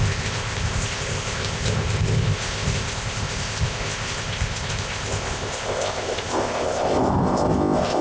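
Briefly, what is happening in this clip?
Steady rain falling.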